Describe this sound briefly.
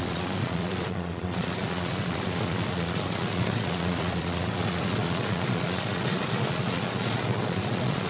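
Heavy rain pelting the car's roof and windshield while driving, heard from inside the cabin, mixed with the tyres hissing on the flooded road: a dense, steady noise.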